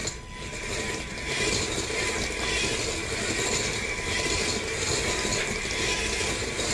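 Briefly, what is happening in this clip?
A four-wheel-drive omnidirectional robot's electric drive motors whir steadily as its metal omni wheels roll on a wood floor.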